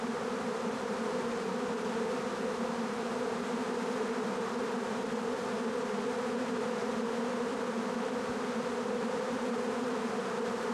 Essaim d'abeille noire sur une branche, gros plan.
Quelques oiseaux.
Ouessant, Bretagne, France, été 2021.
Recorded with Schoeps MS, reduced to LR stereo
recorded on Sounddevice 633
Black-bees swarm on a branch, close-up